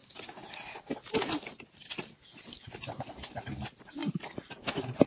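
Limes squeezed by hand over a stainless steel bowl: faint squelching and juice dripping into the bowl, with scattered small clicks as the fruit is handled.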